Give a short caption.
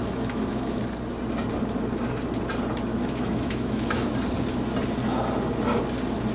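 An egg omelet frying in a nonstick pan, with a steady sizzle.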